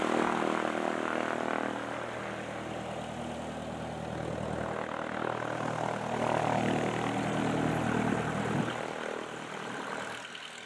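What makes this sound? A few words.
propeller plane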